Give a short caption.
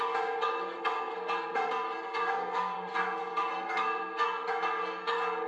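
Church tower bells ringing a repique, the Spanish festive peal: quick, continuous strikes in a regular rhythm over the bells' sustained, overlapping ringing.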